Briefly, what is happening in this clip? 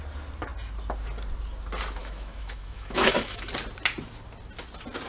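Scattered clicks, knocks and crunches of footsteps and handling as someone moves through a debris-strewn room.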